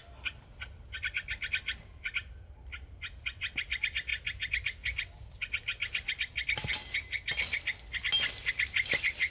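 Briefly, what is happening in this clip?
Animal calls.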